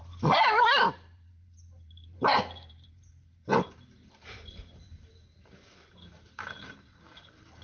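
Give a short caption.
Black-and-tan puppy giving short playful barks and growls, a dozen or so separate yaps with gaps between them.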